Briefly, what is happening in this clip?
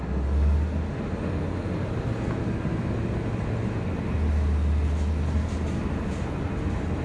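City transit bus driving along, heard from inside the passenger cabin: a low engine rumble that swells and eases in stretches over steady road noise, with scattered short rattles.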